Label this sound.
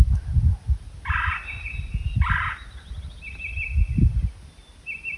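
turkey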